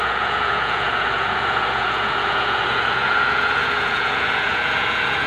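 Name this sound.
dump truck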